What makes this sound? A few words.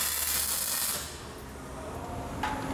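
welding arc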